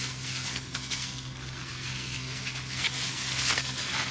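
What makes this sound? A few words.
rustling paper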